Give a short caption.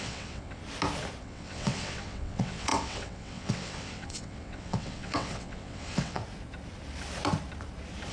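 Slow footsteps and cane taps on a hard floor, a man walking with a walking stick: a dozen or so soft, unevenly spaced knocks.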